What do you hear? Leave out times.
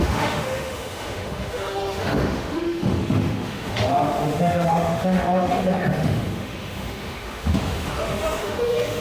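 Electric 2WD RC buggies racing on an indoor carpet track, with motor whine and tyre noise under voices from the hall. Scattered short clicks and knocks run through it.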